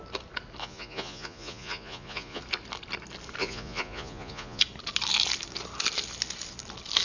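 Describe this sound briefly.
Close-up crunching and chewing of crispy, thin-battered fried chicken being bitten and eaten, full of sharp crackles.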